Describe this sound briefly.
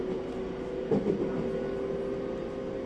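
Shinano Railway electric train heard from inside the carriage while running, with a steady rumble and a motor whine made of several tones that slowly rise in pitch as it gathers speed.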